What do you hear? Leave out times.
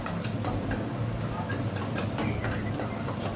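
Metal spatula scraping and clinking against a large metal kadai as onion masala is stirred and fried. Many sharp, irregular scrapes sit over a steady low hum.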